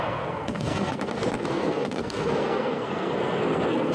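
Aerial fireworks: a quick run of sharp crackling pops from about a second in to just past two seconds, as the burst shell's stars break up, over a steady rushing noise.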